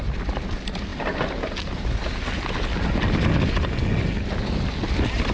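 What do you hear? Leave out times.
Wind buffeting the microphone while a fat-tyre mountain bike is being ridden, with rumbling tyre and trail noise underneath.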